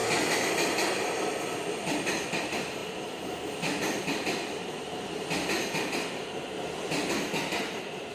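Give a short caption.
R160 subway train arriving along an underground platform.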